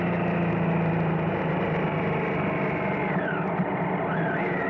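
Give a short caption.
Vehicle engine running as it slows.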